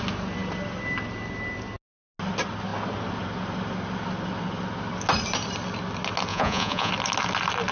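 A light bulb bursting with a sharp pop under a slowly rolling off-road tyre, followed by more snaps and the crunch and clink of broken glass as the tyre rolls over the pieces. A vehicle's steady low engine hum runs under it, with a brief cut to silence about one and a half seconds in.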